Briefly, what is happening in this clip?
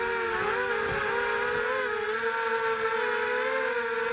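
FPV quadcopter's brushless motors whining, heard from the onboard camera.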